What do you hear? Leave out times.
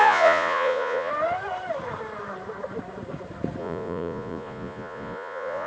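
Turnigy SK3 1900kv brushless electric motor of an RC speedboat whining as it drives a 42 mm propeller, its pitch rising and falling with throttle and speed.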